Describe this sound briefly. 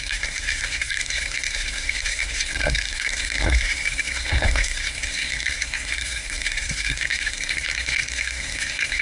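Underwater ambience over a rocky, weed-covered seabed: a steady fizzing crackle of countless tiny clicks.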